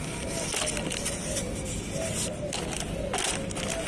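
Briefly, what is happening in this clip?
Crinkling of a clear plastic poly bag and rustling of fabric sports gloves being handled and tugged apart, with scattered sharp crackles.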